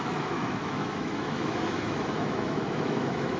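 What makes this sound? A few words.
traffic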